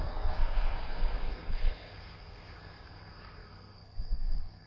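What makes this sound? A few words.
light aircraft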